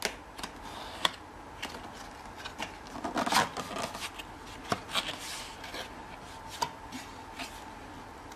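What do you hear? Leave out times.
Cardboard subwoofer box being handled and opened: flaps and panels rubbing and scraping, with scattered clicks and taps.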